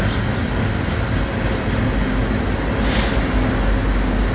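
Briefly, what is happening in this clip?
Coal train hopper cars rolling past close by.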